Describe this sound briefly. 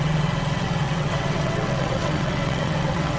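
Engine of a Wright Stander ZK stand-on zero-turn mower running steadily at a constant speed while the machine drives across the lawn.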